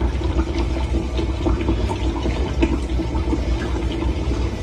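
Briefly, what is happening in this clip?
Broth being ladled from the stewing pot over a plate of chicken and rice: a steady watery sound with a low steady hum under it and a few small clinks.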